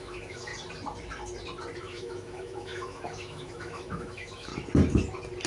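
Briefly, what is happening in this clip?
A man drinking beer from a glass.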